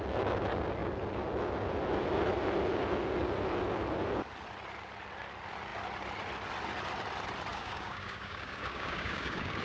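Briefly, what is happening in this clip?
Motorboat cruising: the engine runs under wind buffeting the microphone and water rushing past the hull.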